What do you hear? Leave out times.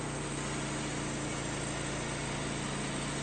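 Wood-Mizer LT35 portable band sawmill running under load as its bandsaw head cuts a board through a red oak log.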